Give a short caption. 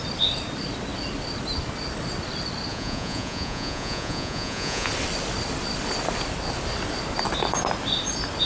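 Outdoor field ambience: an insect chirps steadily in a rapid, even pulse, with short bird calls now and then and two sharp clicks.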